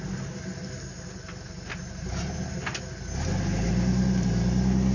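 Jeep Wrangler YJ's engine running at low revs on a rock crawl, then revving up and pulling harder about three and a half seconds in. A few sharp clicks or knocks come in the middle.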